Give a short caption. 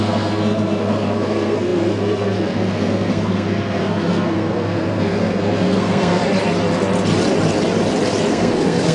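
Engines of 2.5-litre class racing hydroplanes running hard on the race course, a loud, steady, many-toned drone.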